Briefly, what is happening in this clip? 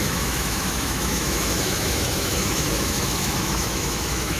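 2006 Ram 1500 engine idling steadily under the open hood, with a steady whir and rush of air from the AC condenser fan. The owner believes the fan's small electric motor is going bad, since it still works but has been making a noise for days.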